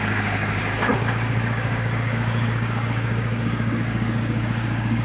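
Backhoe's diesel engine running steadily at a low, even hum while its bucket digs into the soil, with one brief knock about half a second in.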